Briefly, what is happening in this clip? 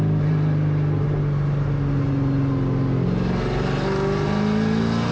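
Camaro Z/28.R race car's 7.0-litre LS7 V8 at full race pace, heard from inside the stripped cabin. The engine note climbs and drops over and over as the car accelerates, shifts through its six-speed manual and slows for corners.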